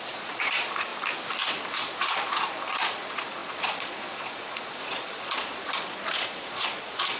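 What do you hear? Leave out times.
A Spanish greyhound chewing bread.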